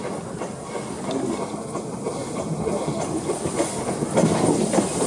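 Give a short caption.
Terrier 0-6-0 tank steam locomotive W8 Freshwater running slowly up alongside, growing steadily louder.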